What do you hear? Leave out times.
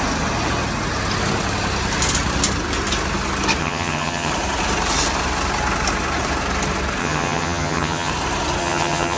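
Tractor diesel engines running steadily as a tractor hauls a trolley across the field.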